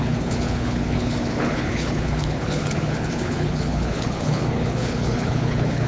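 Shopping cart rolling over a tiled supermarket floor, a steady rumble with light rattling, over the steady low hum of the store.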